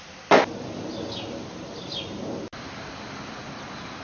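A sudden sharp knock about half a second in, then a few faint, falling bird chirps over steady background noise, which cuts off abruptly and gives way to a steady outdoor hum.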